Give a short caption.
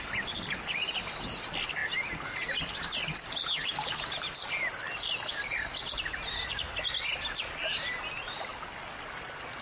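Outdoor nature ambience: many short bird chirps over a steady high insect drone.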